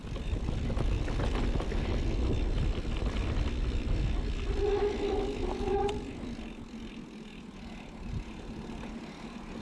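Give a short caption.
Mountain bike riding down dirt singletrack: wind rumbling on the handlebar camera's microphone over the crunch of tyres on the trail, with frequent small rattles and knocks as the bike goes over bumps.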